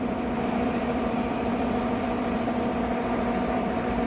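Steady mechanical hum, one fixed low pitch with fainter overtones, over an even rushing hiss; it does not change.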